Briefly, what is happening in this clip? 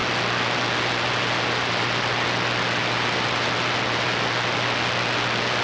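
Loud, steady AM static hissing from a Kenwood transceiver's speaker on CB channel 28 with no station talking, over a low steady hum.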